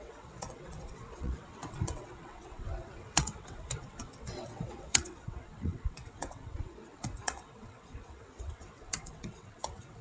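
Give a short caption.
Typing on a computer keyboard: faint, irregular keystrokes in short runs with brief pauses between them.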